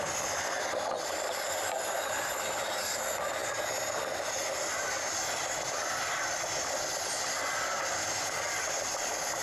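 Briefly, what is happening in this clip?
Steady hiss of a propane gas burner flame under a pot of soup.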